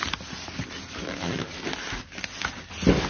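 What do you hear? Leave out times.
Hands working the flaps of a cardboard box and the styrofoam packing inside it: cardboard rustling and scraping, with scattered sharp knocks.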